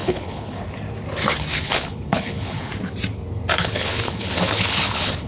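A cardboard box being opened and the crumpled packing paper inside handled, rustling and crinkling in several short bursts with a few sharp clicks.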